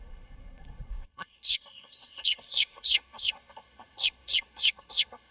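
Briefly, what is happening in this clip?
Kittens meowing, several of them one after another.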